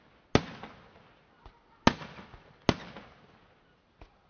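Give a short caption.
Aerial fireworks bursting.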